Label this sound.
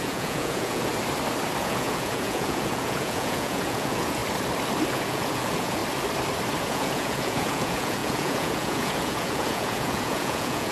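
stream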